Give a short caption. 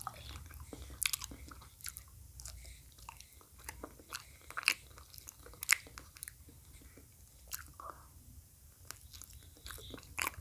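Close-miked wet mouth sounds of a person biting and chewing a soft peeled banana: irregular sticky lip smacks and clicks, a few much louder than the rest.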